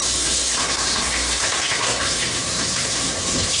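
Kitchen sink tap running steadily while hands are washed under it, with a few small clicks and knocks in the sink.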